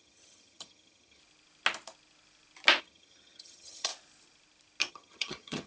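Light taps, clicks and brief paper rustles of hands handling card stock and stamping supplies on a craft mat, one louder rustling tap about two and a half seconds in and a quick cluster of taps near the end.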